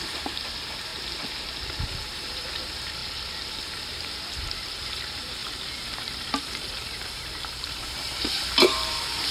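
Sliced onions sizzling as they fry in hot oil in an aluminium pot, stirred with a metal slotted ladle. There are a few sharp knocks of the ladle, the loudest about eight and a half seconds in. The sizzle cuts off abruptly near the end.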